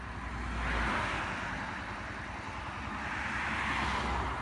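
Road noise while riding: a steady rush of wind and traffic over a low engine rumble, swelling twice, about a second in and again near the end.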